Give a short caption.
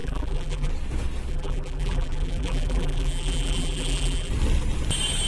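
Truck engine running at low revs with road noise, heard from inside the cab as the truck rolls slowly downhill.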